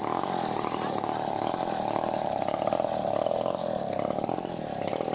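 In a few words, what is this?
chainsaw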